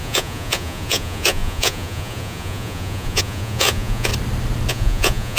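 Sharp, light clicks in two runs of about six, roughly three a second, with a pause of about a second and a half between the runs, over a low steady hum.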